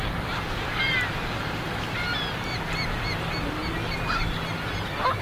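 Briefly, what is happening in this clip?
A flock of Canada geese calling on the water: many short calls throughout.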